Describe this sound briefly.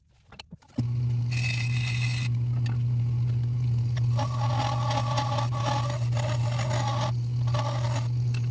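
Wood lathe running with a steady hum while a gouge cuts a spinning shoestring acacia crotch bowl blank, with uneven scraping as the shavings come off.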